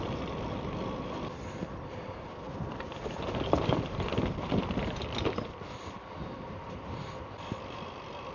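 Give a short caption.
Road bike's tyres rolling along a narrow tarmac trail.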